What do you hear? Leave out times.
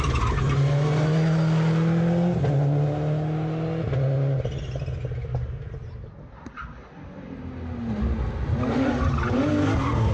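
Rally cars driven flat out on a tarmac special stage, passing one after another in about four loud stretches; each engine climbs in pitch through a gear and drops at every upshift.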